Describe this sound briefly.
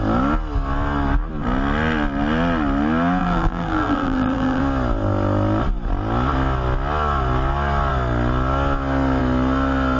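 Yamaha YZ250F dirt bike's single-cylinder four-stroke engine idling steadily.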